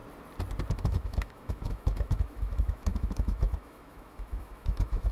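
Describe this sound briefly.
Typing on a computer keyboard: a few scattered keystrokes.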